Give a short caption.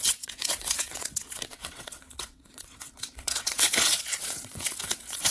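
Foil wrapper of a Leaf Draft football card pack being torn open and crinkled by hand.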